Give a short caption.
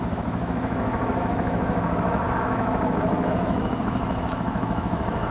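A steady low engine drone, with a few faint sharp clicks over it.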